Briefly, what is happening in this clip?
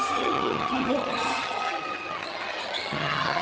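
Live gym sound of a basketball game: a ball dribbling on the hardwood floor among shouting voices and high squeaks, echoing in a large hall.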